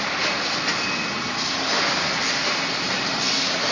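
Loud, steady machinery noise, an even rushing drone with no clear rhythm, from a wire-hanger plastic coating line running.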